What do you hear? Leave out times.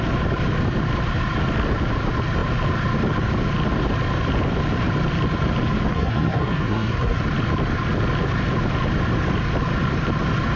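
Ski-Doo Expedition SE snowmobile running at a steady cruising speed, heard from on board, a steady whine above a low rumble that holds unchanged throughout.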